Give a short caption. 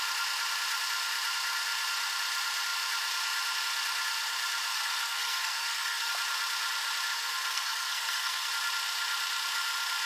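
A few light clicks of clamps and wood being handled.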